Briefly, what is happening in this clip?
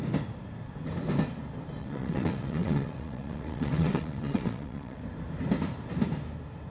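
Autorack freight cars rolling past, their wheels clicking over rail joints.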